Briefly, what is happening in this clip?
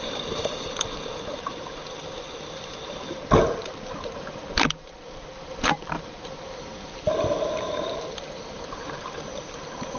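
Water sounds heard underwater through a camera's waterproof housing: scattered sharp clicks and knocks.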